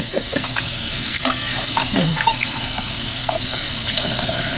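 Kitchen faucet running steadily into a sink while natural sausage casings are rinsed under the stream.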